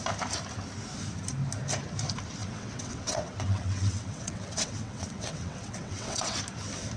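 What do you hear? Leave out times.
Hands kneading and pressing clear slime mixed with eyeshadow powder.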